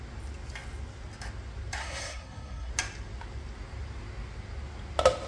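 Low steady rumble from a pot of rice simmering in stock on a gas burner, with a few light clicks and knocks. About five seconds in comes a louder clink with a short ring as a glass lid is set on the metal pot.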